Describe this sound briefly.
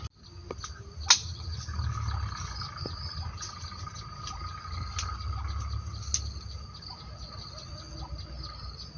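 Forest insects calling steadily, a constant two-pitched buzzing drone, over a low rumble, with scattered faint clicks.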